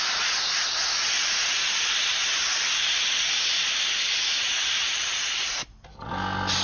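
Handheld air-powered sand-blasting gun, used for soda blasting, spraying with a steady hiss of compressed air and blast media. It cuts off about six seconds in, and a steady mechanical hum follows.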